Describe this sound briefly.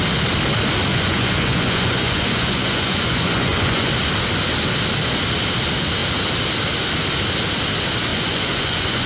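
GTR flexwing microlight in flight: its engine and propeller running steadily under heavy wind rush over the camera, making a loud, unbroken roar.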